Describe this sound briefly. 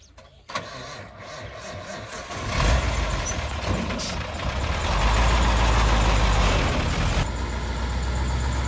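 A few clicks and knocks.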